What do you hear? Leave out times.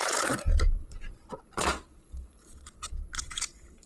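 Plastic wrap crinkling and tearing as a hobby box of SP Authentic hockey cards is unwrapped and opened, with cardboard handling and a few dull thumps.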